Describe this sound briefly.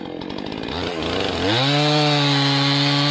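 Stihl MS 400 two-stroke chainsaw run at full throttle.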